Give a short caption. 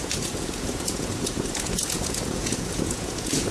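Crackling fire: irregular sharp pops and snaps over a low steady hiss, a few of them much louder than the rest.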